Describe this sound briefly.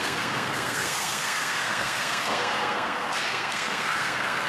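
Ice hockey skate blades hissing and scraping across the ice again and again, over a steady loud rink noise.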